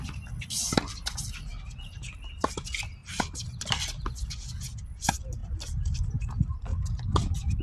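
Tennis balls struck by rackets and bouncing on a hard court during a doubles rally, a string of sharp hits, some in quick volley exchanges. A low rumble runs underneath and grows louder near the end.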